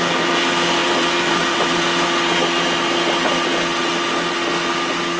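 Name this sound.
outboard motor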